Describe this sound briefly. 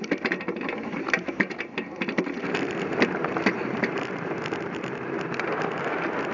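Steady rushing scrape of an ice Blokart's skate runners sliding over snow-covered lake ice at speed.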